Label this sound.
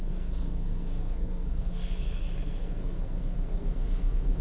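car interior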